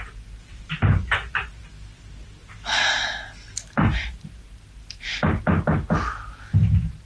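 A string of knocks and thuds: three quick ones about a second in, a sharp one near four seconds, a quick run of them around six seconds and a dull thump near the end, with a brief rustle about three seconds in.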